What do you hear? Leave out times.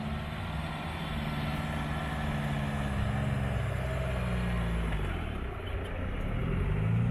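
Off-road 4x4 engines, ending with a Toyota Land Cruiser 80-series, running as the trucks creep down a steep dirt slope; the engine note drifts up and down.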